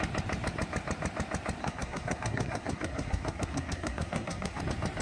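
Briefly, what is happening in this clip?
Engine of a long-arm aquaculture aerator running steadily, its firing pulses coming in a fast, even chug.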